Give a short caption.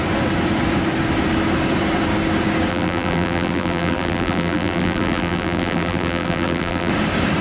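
Doosan DX225LCA excavator's diesel engine running steadily with a constant droning tone.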